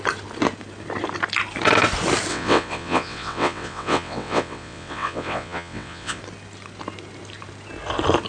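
A person eating close to a clip-on microphone: chewing and mouth noises with many small scattered clicks, and one louder mouth sound about one and a half seconds in. Near the end comes a sip of coffee from a mug.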